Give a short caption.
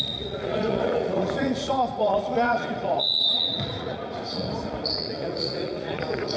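Voices of players and spectators echoing in a gymnasium, with a basketball bouncing on the hardwood floor and a few short, high-pitched tones.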